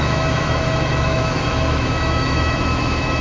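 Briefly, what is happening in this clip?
Cabin noise inside an Airbus A320neo on the ground after landing: a steady engine and air-conditioning hum with several constant whining tones.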